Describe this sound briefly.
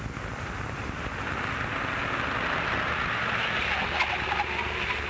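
A car driving.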